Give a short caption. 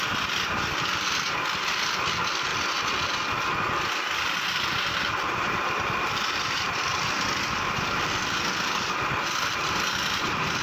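Electric scroll saw running steadily, its thin reciprocating blade cutting through a wooden plate as the piece is fed by hand.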